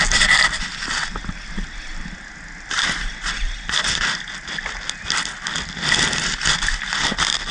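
Close handling of a spinning rod and reel: crackling clicks and scrapes in three bursts, with quieter gaps between them.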